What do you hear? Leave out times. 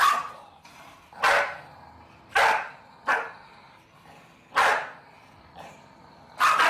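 Corgi barking.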